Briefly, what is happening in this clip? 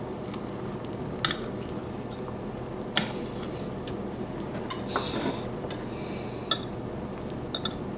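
A metal kitchen knife clinking and scraping against a glass Pyrex measuring cup while stirring partly melted soft plastic, in irregular taps.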